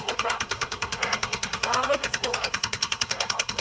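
A man talking over a parked tanker truck's diesel engine running at idle, its knock an even, rapid beat of about a dozen a second.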